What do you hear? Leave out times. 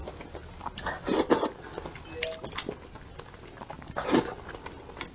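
Close-miked eating of braised fish: wet chewing, sucking and lip smacks as meat is eaten off the bones, with short sharp clicks of chopsticks against the fish and dish.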